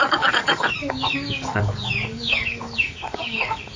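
Young chickens peeping: a run of high, short, falling peeps, about three a second. It opens with a loud, rapid trilling call that dies away about a second in.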